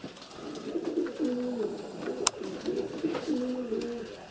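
Domestic pigeons cooing over and over, low warbling coos following one after another, with a single sharp click about halfway through.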